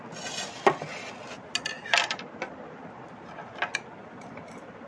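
Potatoes being peeled by hand over a plate: short scrapes of a vegetable peeler and sharp clicks of the peeler and potatoes against the plate, the loudest cluster about two seconds in.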